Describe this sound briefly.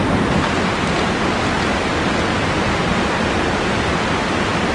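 A steady, even rushing hiss.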